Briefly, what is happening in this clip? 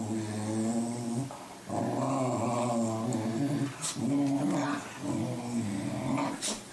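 Puppies play-fighting, growling in four long stretches one after another, with a few short yips and scuffles.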